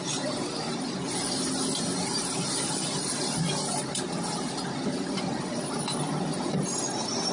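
Light clicks and knocks of kitchenware being handled at a counter, the sharpest one about six and a half seconds in, over a steady background hum.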